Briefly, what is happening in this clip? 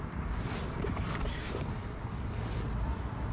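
Steady low wind rumble on the microphone.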